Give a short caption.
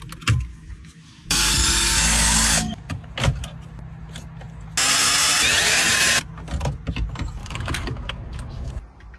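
Plastic dash trim and a car head unit being pried out and handled, with many short clicks and snaps of trim clips.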